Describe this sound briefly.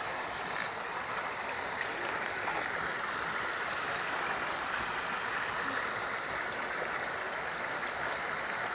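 Steady rush of flowing water, unbroken and even throughout.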